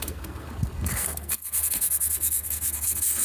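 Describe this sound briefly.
Metal pizza peel scraping into the mouth of an Ooni Karu 12 portable pizza oven as a pizza is slid onto the baking stone.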